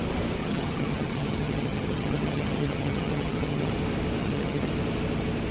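Steady drone of shipboard machinery: a dense rushing noise over a low hum, which cuts off suddenly near the end.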